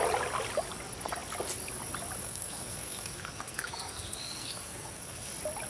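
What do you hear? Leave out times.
Water splashing several times in a shallow creek as a small hooked trout is played and netted.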